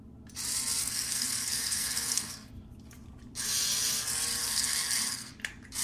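Electric salt and pepper grinder's small motor and gear train whirring in two runs of about two seconds each, with a short pause between them and a steady pitch throughout. The motor still runs strongly: 'pretty powerful'.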